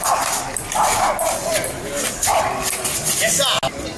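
Table-tennis ball knocking between paddles and a concrete table in a rally, under four loud, short, dog-like barks, the last one rising in pitch.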